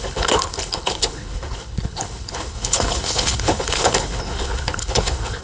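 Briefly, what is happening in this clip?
Irregular small clicks and metal knocks as hands work the bolt into the lower mount of a scooter's rear shock absorber.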